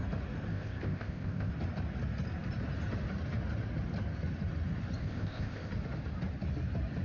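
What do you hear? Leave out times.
Miniature railway carriages of a 15-inch gauge train rolling past at the platform. A steady low rumble, with the wheels clicking over rail joints again and again.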